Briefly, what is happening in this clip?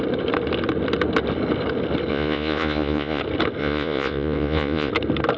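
Mountain bike descending a dry dirt trail, heard through a mounted action camera: a steady rumble and rattle of tyres and frame over the ground, broken by many sharp knocks and clatters from bumps, roots and stones.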